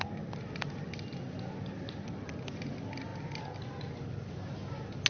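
Plastic lollipop wrapper handled by fingers, crinkling with scattered small clicks and one sharper click near the end.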